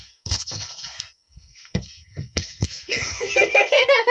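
People giggling and snickering: short breathy bursts at first, then a louder, longer voiced laugh from about three seconds in.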